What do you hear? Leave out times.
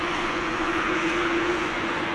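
Boeing 787-9's Rolls-Royce Trent 1000 turbofans running at low power as the airliner rolls slowly along the runway after landing.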